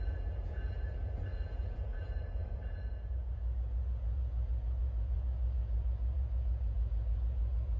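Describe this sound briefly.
Railroad passenger cars rolling on the track.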